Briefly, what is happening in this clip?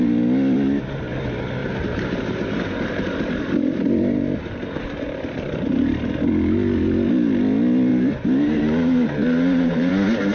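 2018 KTM 300XC's 300 cc two-stroke single-cylinder engine, through a stock pipe and an FMF Turbine Core 2.1 silencer, revving up and down over and over as the throttle is opened in bursts and rolled off while the enduro bike is ridden along a woods trail.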